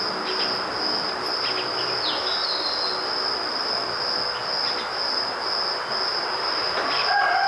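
Steady background ambience: an even hiss with a high, continuous drone running through it, and a few faint short chirps about two seconds in.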